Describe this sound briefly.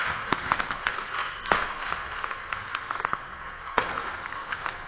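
Fireworks and firecrackers going off at a distance, many at once: irregular sharp bangs and pops, four standing out above the rest, over a steady crackling hiss.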